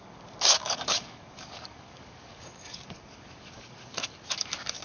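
Casserole being assembled: a metal spoon scrapes creamy filling out of a plastic bowl into a parchment-lined cast iron Dutch oven, with a few short loud scrapes about a second in. Near the end comes softer crinkling of parchment paper as corn tortillas are pressed in. A bird chirps faintly twice.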